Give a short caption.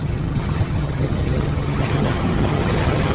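Small waves washing over a shallow sand flat, with wind buffeting the microphone.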